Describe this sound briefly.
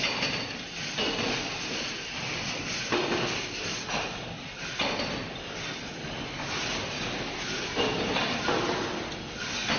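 Forging shop machinery running: a mechanical stamping press line with irregular metallic clanks and knocks over a steady machine noise.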